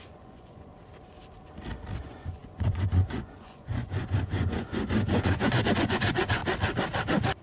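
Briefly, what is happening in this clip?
Hand saw cutting through wood in two spells of rapid back-and-forth strokes.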